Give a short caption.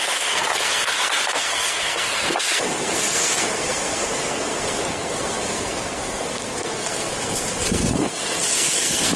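Sea surf washing and breaking on rocks, a steady rushing wash, with wind gusting on the microphone.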